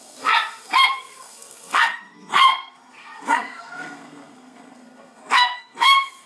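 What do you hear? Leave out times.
A Morkie puppy giving short, high-pitched barks at a toy RC kart, mostly in quick pairs and threes, about a dozen in all.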